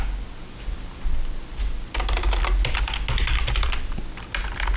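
Typing on a computer keyboard: quiet clusters of quick keystrokes with short pauses between them.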